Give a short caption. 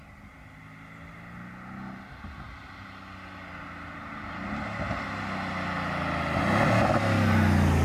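Mercedes-AMG C63 estate's twin-turbo V8 exhaust: it builds as the car accelerates in from a distance.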